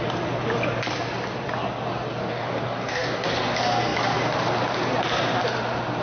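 Table tennis rally: the ball clicking off paddles and the table in a string of sharp, short taps, over a background of voices.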